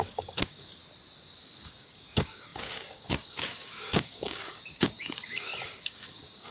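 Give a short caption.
Digging by hand in loose soil around a wild yam's roots: scattered small clicks, crunches and scrapes of earth and roots being pulled loose.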